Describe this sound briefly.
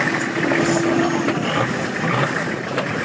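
An off-road 4x4's engine running under load.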